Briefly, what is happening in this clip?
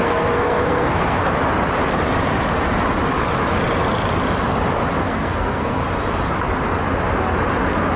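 Distant Air Transat Airbus A321 jet on short final and landing, heard as a steady wash of jet engine noise mixed with outdoor air.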